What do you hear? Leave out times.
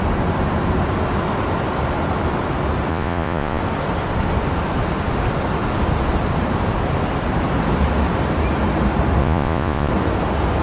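Steady low rumble and hiss.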